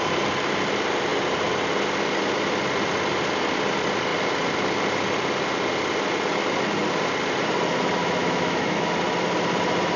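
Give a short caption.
A ZSK embroidery machine is started and runs steadily, stitching at about 1,000 stitches a minute.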